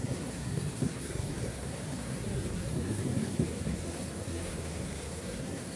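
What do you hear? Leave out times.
Floodwater surging and splashing along the side of a vehicle as it drives through a flooded street: a continuous churning rush of water with a low rumble, rising and falling with the bow wave.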